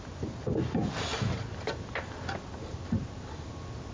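A few faint, scattered knocks and clicks of a small piece of timber being handled and fitted into a wooden roof frame, the loudest about a second in.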